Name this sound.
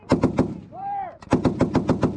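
machine gun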